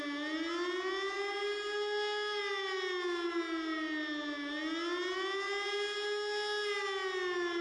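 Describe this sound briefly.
Motor siren wailing.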